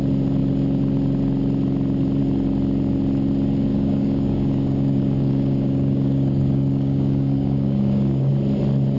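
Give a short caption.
Cessna 206's six-cylinder piston engine and propeller, heard inside the cockpit.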